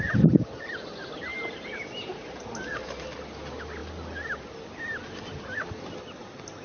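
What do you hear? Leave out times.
Egyptian goose goslings peeping.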